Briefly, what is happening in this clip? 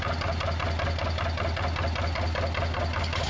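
John Deere G's two-cylinder engine running with a steady, even popping beat.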